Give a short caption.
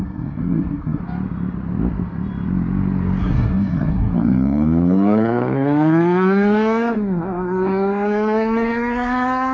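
Superbike engine accelerating hard through the gears. After a low, uneven rumble.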